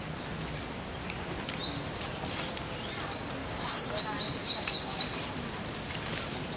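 A bird calling in a run of short, high chirps that each sweep upward, about four a second: one chirp about one and a half seconds in, then a quick series of about eight around the middle, over a light outdoor background.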